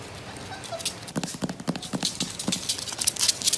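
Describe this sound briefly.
Corgi puppies' paws and claws tapping on a hardwood floor as they scamper about.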